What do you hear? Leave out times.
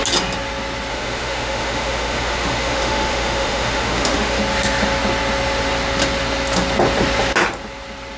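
A few light clicks and taps of plastic bulb parts as an LED board is pried out of a plastic LED bulb housing.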